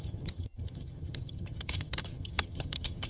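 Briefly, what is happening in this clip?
Wood fire crackling in a fireplace: a dense run of sharp crackles and pops over a steady low rumble.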